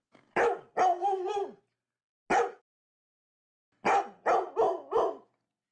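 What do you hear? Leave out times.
A Labrador barking in runs of three or four quick barks, with short silent pauses between the runs.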